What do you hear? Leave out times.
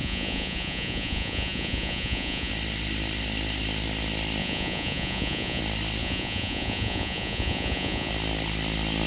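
Pratt & Whitney PT6A-114A turboprop on a Cessna Grand Caravan running after start, a steady turbine whine over the drone of the spinning propeller.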